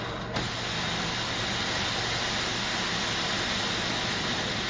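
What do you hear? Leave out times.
Rinse water from a Belanger Vector Rapid Wash in-bay automatic car wash spraying onto the car, heard from inside the cabin as a steady hiss over a low hum.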